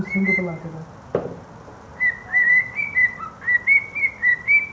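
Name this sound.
cockatiel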